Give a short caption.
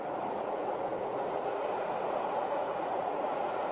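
LNER A4 steam locomotive 60009 Union of South Africa approaching at speed, its train noise growing steadily louder.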